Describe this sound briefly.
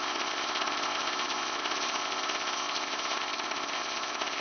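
Home-movie film projector running: a steady mechanical whir and clatter at an even pitch.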